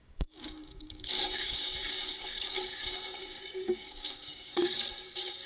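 A sharp crack as the SQUID experiment's free-flying unit is spring-ejected, followed by a steady hiss with a faint hum and a second sharp knock about four seconds later as the wire booms start to deploy. The sound cuts off suddenly near the end.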